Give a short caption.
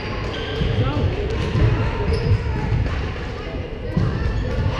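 Voices of players and spectators echoing in a large gymnasium, with thuds of a volleyball bouncing on the hardwood floor.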